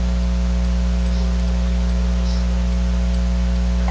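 Steady electrical mains hum: a low drone with several even overtones under a light hiss.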